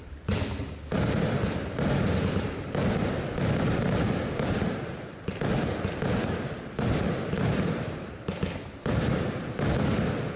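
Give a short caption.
A consumer compound firework battery of 20 and 25 mm shots firing shot after shot.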